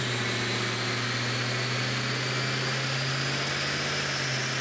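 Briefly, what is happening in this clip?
Supercharged Ford Mustang V8 running under load on a chassis dynamometer, its engine speed climbing slowly and steadily. A high supercharger whine rises in pitch along with the exhaust note.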